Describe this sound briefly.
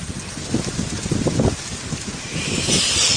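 Close rubbing and rustling of hands handling small wooden model-ship parts against the wooden hull, going on throughout, with three sharp clicks spread through it.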